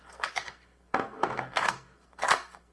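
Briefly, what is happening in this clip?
Cardboard packaging being handled on a table as small power cords are taken out of their box: a series of rustles and scrapes.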